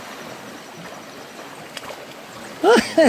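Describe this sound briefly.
Muddy, rain-swollen creek rushing steadily past the bank.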